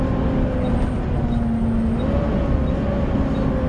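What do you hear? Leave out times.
Volvo B7TL double-decker bus heard from inside while it drives: a loud, hoover-like cooling-fan whine over the engine and road rumble. The whine steps down and up in pitch several times.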